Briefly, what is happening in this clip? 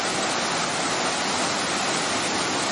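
Stream in high flow rushing over and around rocks in a small cascade: a steady, loud rush of churning whitewater.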